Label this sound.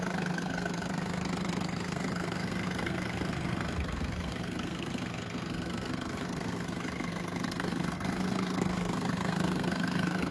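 outboard motor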